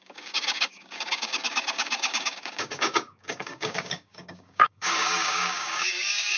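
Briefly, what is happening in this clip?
Cutting an opening in a plywood sheet.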